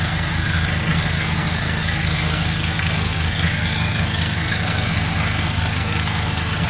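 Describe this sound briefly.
Engine-driven insulation blowing machine on a box truck running steadily, feeding blown-in insulation through a long hose, with a low hum and fast even pulsing.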